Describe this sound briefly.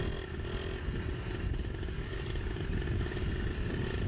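Small dirt bike engine running under the rider as it is ridden along a gravel track.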